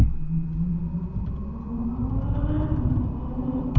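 A few computer keyboard keystrokes, one sharp click just after the start and another near the end, over a steady low rumble whose pitch rises and then falls through the middle.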